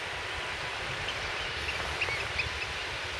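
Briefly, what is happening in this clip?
Open-air seashore ambience: a steady hiss with a low, gusting rumble of wind, and short, high bird calls here and there.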